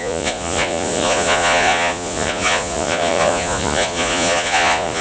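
Raw burger patties sizzling on a hot flat-top griddle: a steady hiss of frying fat with scattered sharp pops.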